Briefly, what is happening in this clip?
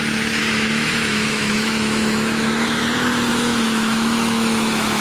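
Pro Stock pulling tractor's turbocharged diesel engine running flat out during a pull. It holds a loud, steady drone whose pitch sinks slowly as the run goes on.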